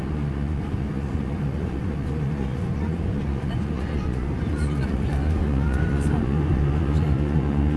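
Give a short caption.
Airbus A320's CFM56 turbofan engines heard from a cabin seat beside the wing.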